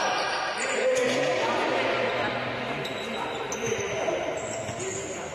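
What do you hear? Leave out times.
Futsal ball being kicked and bouncing on a hard indoor court, with players shouting during play, all echoing in a large hall.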